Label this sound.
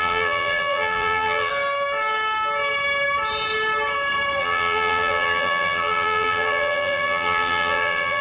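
siren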